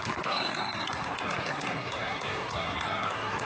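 Busy volleyball hall ambience: many overlapping voices of players and spectators, with irregular sharp smacks and knocks of balls from the surrounding courts.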